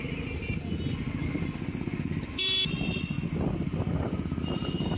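A new Yamaha motorcycle running on the move through street traffic, with wind rushing on the microphone. A vehicle horn toots briefly near the middle.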